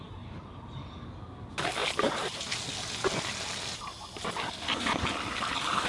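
Water from a garden hose starts suddenly about one and a half seconds in, running and splashing onto concrete and over plastic syringe parts as they are rinsed and scrubbed. Before it, only a few faint bird chirps.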